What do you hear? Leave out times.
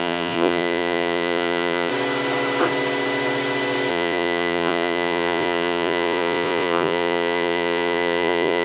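FlashForge Creator 3D printer running a print: a steady machine whine and fan hum.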